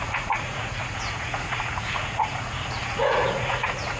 草湳溼地農場, 埔里鎮桃米里 - Frogs chirping
Frogs chirping, Bird sounds, Dogs barking, Ecological pool
Zoom H2n MS+XY